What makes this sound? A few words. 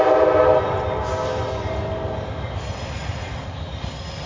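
train horn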